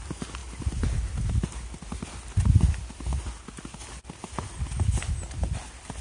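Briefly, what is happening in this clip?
Footsteps crunching through snow as a person walks along a wall, an irregular run of short steps. A few low rumbles break in.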